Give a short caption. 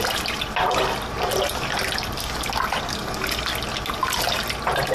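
Wooden spoon stirring a pot of brothy soup with beans, pasta shells and sausage: irregular sloshing and small splashes of liquid.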